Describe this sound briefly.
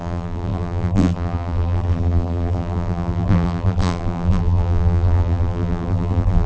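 Alexander Dennis Enviro500 MK2 Euro 3 double-decker bus engine, heard from inside the lower deck, running at a stop.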